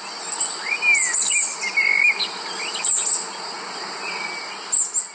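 Nature ambience of insects droning steadily at a high pitch, with short rising-and-falling chirps scattered throughout; it fades out near the end.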